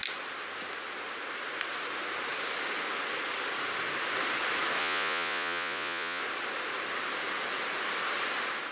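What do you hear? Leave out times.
Thin cord being pulled taut around a pine trunk.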